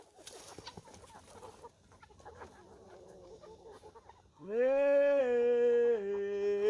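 A rooster crowing once, starting about four seconds in: one long call of about three seconds whose pitch steps down twice, then jumps back up before falling away at the end.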